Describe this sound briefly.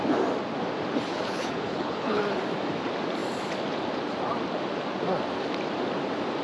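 Fast-flowing river rushing over rocks and rapids, a steady loud rush of water, with a few brief splashes and faint voices.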